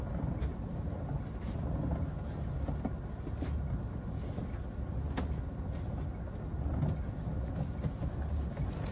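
Heavy rain beating on a truck cab, heard from inside, over the low, steady rumble of the truck's diesel engine idling.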